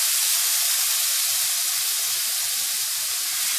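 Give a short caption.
Marinated chicken and vegetable kebabs sizzling loudly and steadily on a hot ridged grill pan, the hiss swelling a little as more skewers are laid down.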